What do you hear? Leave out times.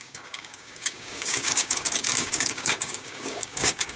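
Dry twigs and kindling being snapped, rustled and piled onto a small starting wood fire: irregular sharp snaps and crackles, with several louder cracks scattered through.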